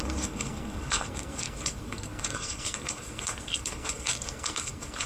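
Clear plastic pockets of a ring-bound cash envelope binder being leafed through: faint, scattered crinkles and clicks.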